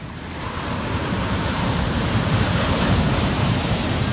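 Surf breaking and washing up a sand beach: a rush of water that swells about a second in and eases off near the end.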